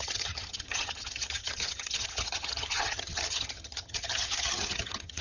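Foil wrapper of a pack of baseball cards being torn open and crinkled in the hands, a dense crackle with the loudest rustles a little past the middle.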